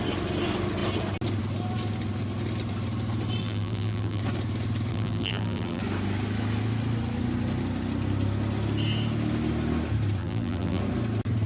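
CNG auto-rickshaw engine running steadily with a low drone, heard from inside its open passenger cab, with two or three short high beeps partway through.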